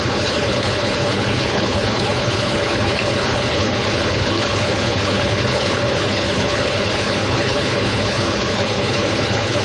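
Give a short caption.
A steady machine hum with no change in level. Over it come light crinkles and taps of aluminium foil as chicken wings are laid on a foil-lined tray.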